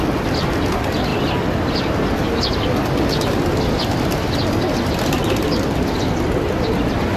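A flock of feral pigeons cooing, with scattered wing flaps and short high chirps from small birds over a steady outdoor hubbub.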